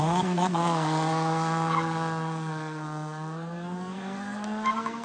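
A car engine revs up sharply and is held at high, fairly steady revs for several seconds, climbing a little again near the end.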